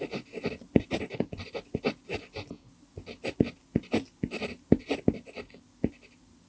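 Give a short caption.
Pentel PG5 mechanical pencil with an mpingo wood barrel writing Korean characters on lined paper.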